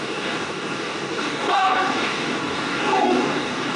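A steady hum with two short snatches of a man's voice: a sharp syllable a little under two seconds in, and a brief low murmur a little after three seconds.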